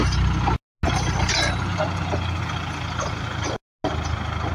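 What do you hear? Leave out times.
An engine's low, steady hum with a few short knocks and clicks.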